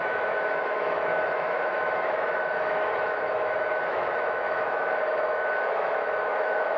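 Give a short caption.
Sound decoders (SoundTraxx Tsunami) in model diesel locomotives playing a steady diesel engine drone with a high, even whine through their small onboard speakers as the train rolls past.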